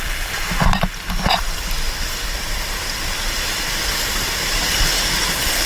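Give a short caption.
River water rushing past and around an inflatable raft.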